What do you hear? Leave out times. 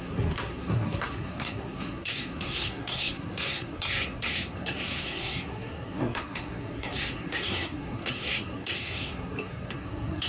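Steel ladle and tongs scraping and clinking against a wok, with repeated irregular scrapes as the last spaghetti is scooped out and piled onto a platter, over a steady low background noise.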